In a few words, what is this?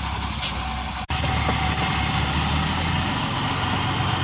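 car engine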